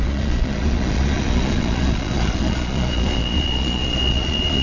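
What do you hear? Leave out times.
Freight cars of a CSX mixed freight train rolling past with a steady low rumble of steel wheels on rail.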